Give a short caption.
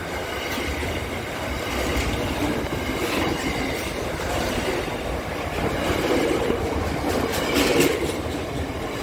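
Freight train of container wagons rolling past close by: a steady rumble of steel wheels on the rails.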